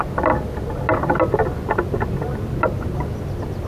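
Handling sounds as a caught pike is unhooked by hand from a metal buzz bait: a handful of short, sharp clicks and rattles in the first three seconds, over a steady low rumble.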